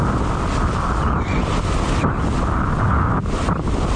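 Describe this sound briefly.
Strong wind buffeting an action camera's microphone as a windsurf board planes at speed over choppy water, with the rush and spray of water along the hull. There is a steady low rumble, and a hissing layer that dips out briefly a few times.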